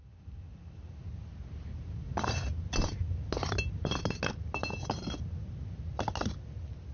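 A low rumble fades in, and over it a dozen or so sharp clinks, like small glassy objects knocking together, come in scattered clusters, each with a short ringing tone.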